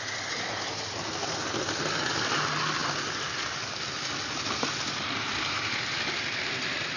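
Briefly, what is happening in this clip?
Model train, a model Class 47 diesel locomotive hauling Mk3 coaches, running on a layout.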